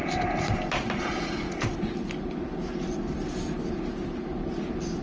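A few light clicks and taps as a plastic 3D-printed GoPro mount and a soldering iron are handled and repositioned on a desk, mostly in the first two seconds, over a steady low hum.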